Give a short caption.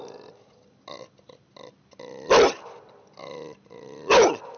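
Dog barking repeatedly, in sharp single barks and quick runs of two or three.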